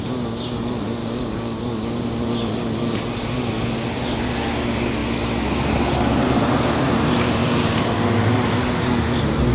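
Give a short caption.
Bumblebees buzzing at close range as they forage on a sunflower head: a steady low wing buzz that wavers slightly in pitch.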